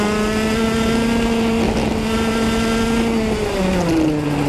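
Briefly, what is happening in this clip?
125cc two-stroke racing kart engine at full race pace.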